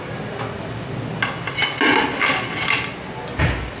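A metal utensil clinking and tapping against the pan and a ceramic plate as fried sev is lifted out of the oil and set down: a handful of sharp clinks in the second half, the loudest about two seconds in.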